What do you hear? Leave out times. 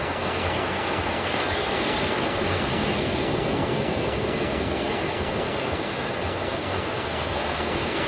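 Sea surf: waves breaking and washing up onto a sandy beach, a continuous hiss that swells as each wave breaks and eases as it runs out.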